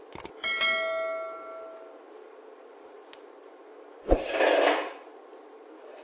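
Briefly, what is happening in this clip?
Metal kitchen utensils and cookware clinking: a few light clicks.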